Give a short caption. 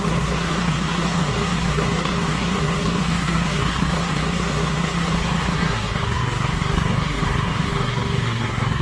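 A Kohler lawn tractor engine with a newly replaced carburetor starts on choke.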